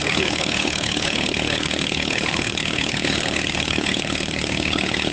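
Large multi-bladed helicopter flying past overhead, its rotor and engines making a steady, rapid beating noise.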